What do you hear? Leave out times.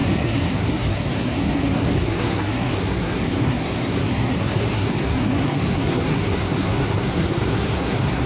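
Steady rushing of a fast mountain river pouring over rocks in whitewater rapids.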